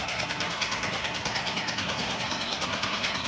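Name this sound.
machine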